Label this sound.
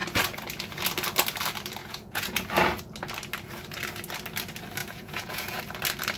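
plastic bag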